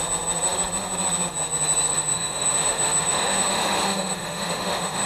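Homemade 3D-printed quadcopter's motors and propellers whirring. It starts suddenly and runs steadily, with a high-pitched whine above the propeller noise.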